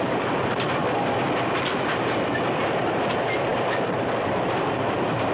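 Diesel-hauled freight train running at speed: a steady rumble of wheels on the rails with a few faint clicks from the rail joints.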